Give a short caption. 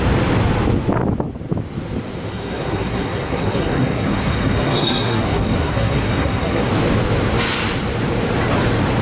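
SEPTA Regional Rail electric commuter train pulling into an underground platform and braking to a stop, its wheels rumbling steadily.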